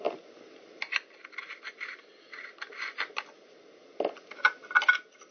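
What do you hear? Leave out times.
Small metal parts and tools being handled during a teardown: scattered light clicks, taps and scrapes.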